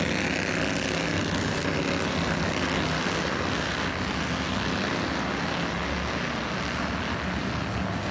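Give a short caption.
Bandolero race cars' small single-cylinder engines running at racing speed in a pack, a steady buzzing drone.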